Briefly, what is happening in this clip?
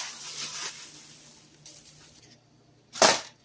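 Plastic film wrap being torn open and pulled off a tray of ground beef.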